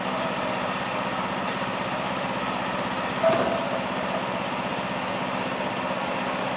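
Miniature steam locomotive standing with steam up, a steady hiss of steam, with one short sharp knock about three seconds in.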